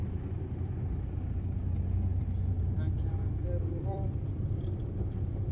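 Steady engine and road rumble of a Mahindra pickup truck on the move, heard from inside the cab, with faint voices about halfway through.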